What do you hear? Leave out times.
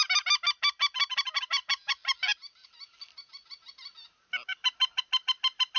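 A goose call blown close by in loud, quick, regular series.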